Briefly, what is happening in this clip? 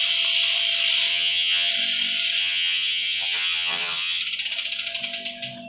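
Rear freehub of a Hotop folding bike ticking as the spinning rear wheel coasts.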